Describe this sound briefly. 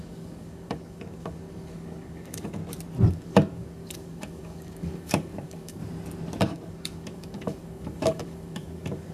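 Small screwdriver tip of a Victorinox Swiss Army knife clicking and scraping in the slot of a wall switch plate screw as it is fitted and turned.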